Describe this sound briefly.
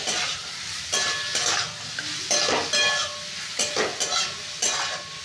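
Sliced vegetables (onion, capsicum, cabbage, carrot) stir-frying on low heat in a metal wok.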